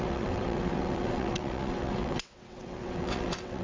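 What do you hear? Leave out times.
Small clicks and a brief scrape of plastic parts being handled on a KSC Glock 18C airsoft pistol frame, over a steady background hum.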